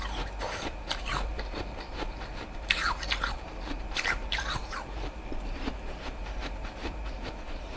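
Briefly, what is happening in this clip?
Slushy ice frozen in a water bottle being bitten and chewed, with repeated crisp crunches throughout.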